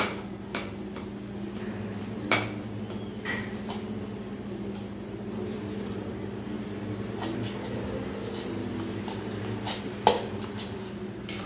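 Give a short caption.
Sharp metal and plastic clinks and knocks as a ceiling fan's downrod and mounting hardware are handled and fitted to the motor housing, about six of them.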